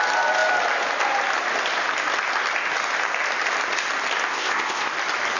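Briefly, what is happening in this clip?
Audience applauding steadily: a dense, even clapping.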